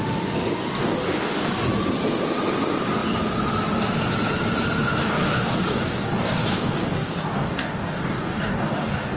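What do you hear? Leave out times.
Vienna U-Bahn line U4 metro train running past on the track below.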